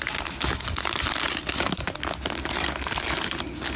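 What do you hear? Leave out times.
Clear plastic zip-lock bag of drone propellers crinkling and crackling as it is handled.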